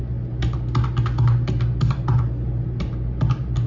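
Plastic keys of a desktop calculator being pressed in quick, irregular succession, about a dozen clicks, as a column of figures is added up.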